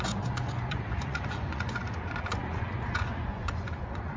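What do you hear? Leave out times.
Scattered clicks and light knocks of a hand working a plastic ignition coil and its electrical connector loose among rubber hoses, over a steady low rumble.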